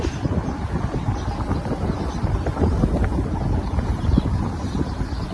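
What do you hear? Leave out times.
A moving car heard from inside through a phone microphone: steady rumbling road and wind noise.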